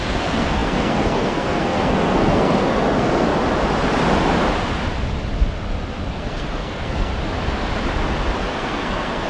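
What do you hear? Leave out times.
Ocean waves breaking and washing up a sandy beach: a steady rushing surf that swells and falls back as each set comes in. A low wind rumble sits on the microphone underneath.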